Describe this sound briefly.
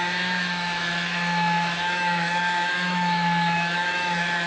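Small handheld power sander running with a steady whine as its pad works the aluminium engine side cover.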